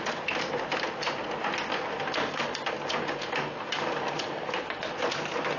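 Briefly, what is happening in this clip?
Heavy rain mixed with hail beating on a window and its sill: a steady downpour peppered with many sharp ticks of hailstones striking.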